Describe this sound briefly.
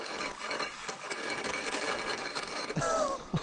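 Spinning reel being cranked, grinding and crackling as ice-caked braided line winds on through rod guides filled with ice.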